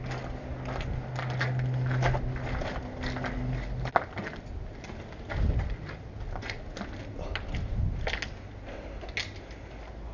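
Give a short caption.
Footsteps crunching and scuffing on a grit- and debris-covered concrete walkway, with a low rumble underneath.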